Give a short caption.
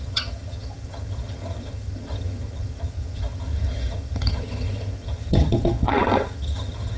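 Small nail-stamping tools being handled: a few faint isolated clicks.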